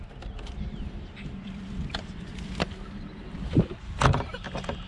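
Kayak paddle knocking against the plastic hull and splashing as it is worked through weeds, with two loudest knocks about four seconds in, over a steady low rumble.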